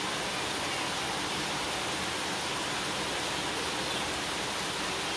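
Heavy rain falling steadily, an even rush of noise without breaks.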